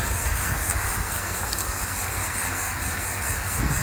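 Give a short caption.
Insects chirping in a steady, even pulse, high in pitch, over a low rumble.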